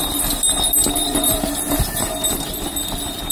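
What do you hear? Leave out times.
Yoked bulls' hooves pounding on a dirt track as they drag a stone block, with a few sharp rising-and-falling shouts from the men driving them on.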